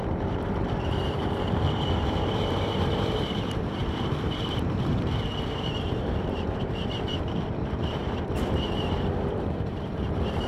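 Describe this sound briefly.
Single-cylinder four-stroke scooter engine running at a steady cruise, with wind and road noise from riding.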